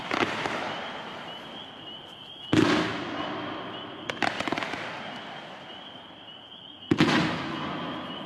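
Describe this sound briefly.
Jinsheng 100-shot 1.3G gold waterfall fireworks cake firing.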